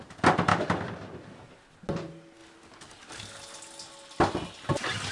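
Apples knocking into a stainless steel bowl in a kitchen sink, the bowl ringing briefly after one knock, then tap water running into the bowl of fruit from about three and a half seconds in.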